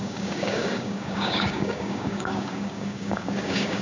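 Makeup blending sponge dabbed against the face: faint, soft, irregular pats, with one sharper click about two and a half seconds in.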